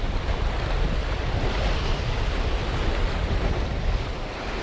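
Surf breaking and washing over jetty rocks, with wind buffeting the microphone in a steady low rumble.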